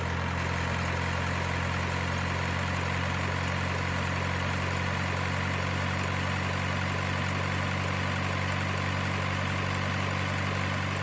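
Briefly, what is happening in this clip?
Truck engine idling steadily with a deep, even hum, a recorded engine sound laid over the picture.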